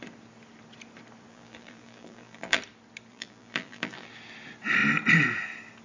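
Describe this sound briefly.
Scattered clicks and taps of a multi-tool's screwdriver bit driving a screw through a thermostat base into drywall.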